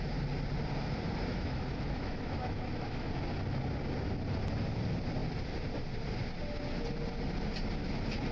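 Yutorito Line guideway bus under way, heard from inside the cabin: steady, loud engine and road rumble.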